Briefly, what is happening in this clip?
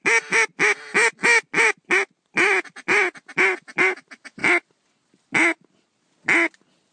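A mallard duck call blown in a fast run of about fifteen loud hen quacks.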